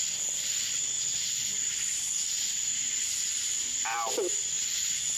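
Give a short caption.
Night insects trilling steadily on one high note.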